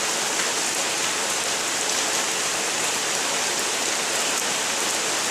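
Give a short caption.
Heavy rain coming down steadily: an even hiss with scattered tiny drop ticks.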